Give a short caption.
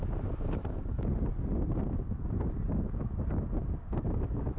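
Steady rumble of a moving car heard from inside the cabin, with wind buffeting the microphone.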